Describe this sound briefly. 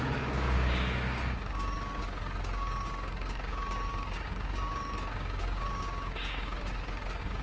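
Simulated truck sounds from an RC dump truck.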